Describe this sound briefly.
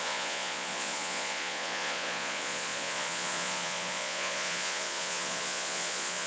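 Hot farm class pulling tractor's turbocharged diesel engine running flat out under heavy load as it drags a weight-transfer sled down the track, a loud, steady sound that holds at one level throughout.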